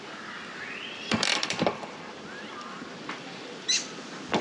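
Ratchet wrench clicking in short runs as a 6 mm bolt is tightened: a quick burst of clicks a little over a second in, and a few more near the end.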